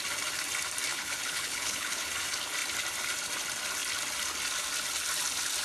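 Bathtub faucet running at high pressure: a steady gush of water pouring into a filling tub and splashing over a bubble bar held in the stream.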